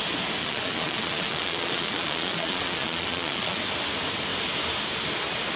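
Steady rushing of flowing stream water, an even hiss with no distinct events.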